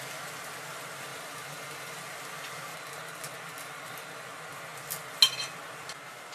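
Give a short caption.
Daikon radish being grated on a handheld grater.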